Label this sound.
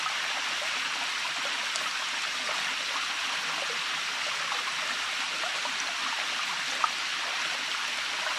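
stream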